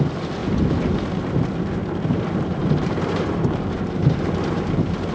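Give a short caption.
Heavy rain falling with wind, and sharp ticks of drops striking close to the microphone.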